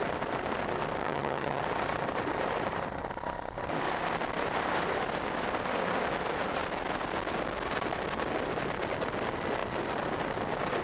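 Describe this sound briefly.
Go-kart engine running at racing speed, heard from on board the kart, its pitch rising and falling with the throttle through the corners.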